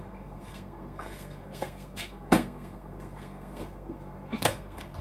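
Cardboard box of an RC tank being handled and opened: a few sharp knocks and clicks, the loudest about two and a half seconds in and another near the end, over a low steady hum.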